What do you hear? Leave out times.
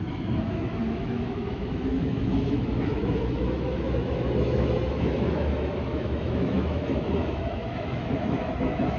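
Kawasaki & Nippon Sharyo C751B metro train pulling away from the station, its traction motors whining in a pitch that climbs steadily as it accelerates, over the low rumble of the wheels.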